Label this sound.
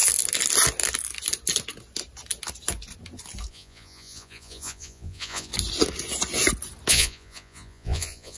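foil wrapper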